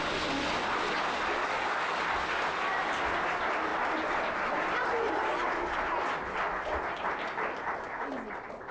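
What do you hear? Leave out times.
Audience applauding, with voices mixed in.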